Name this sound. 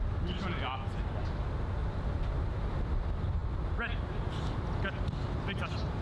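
football kick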